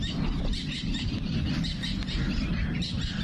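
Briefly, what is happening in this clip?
Small birds chirping over and over in quick, short high calls, over a steady low rumble of wind on the microphone.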